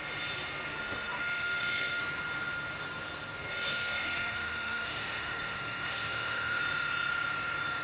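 AV-8B Harrier jump jet's Pegasus turbofan engine running close by: a loud, steady jet roar with a high whine of several steady tones riding on it.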